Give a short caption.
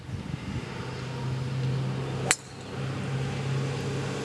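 A golf club striking a teed ball.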